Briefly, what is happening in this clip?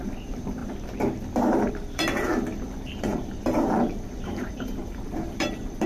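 Metal spoon scraping and clinking against a steel pan as curry is stirred.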